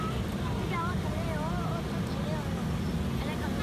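Steady rumble of road traffic on a nearby bridge, with high voices calling faintly over it and a brief vehicle horn near the end.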